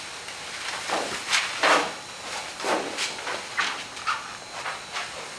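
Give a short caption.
Vinyl roof covering and the paper beneath it rustling as the sheet is lifted and laid back over the car roof.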